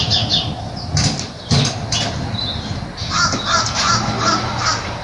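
A crow cawing in a quick run of harsh calls, about five in a row around three and a half seconds in. A single sharp knock sounds shortly before.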